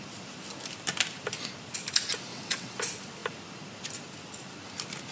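Irregular light clicks and clacks as a 1/24-scale SCX24 RC crawler chassis and small tools are handled and set down on a workbench.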